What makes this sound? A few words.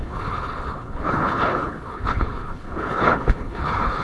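breathing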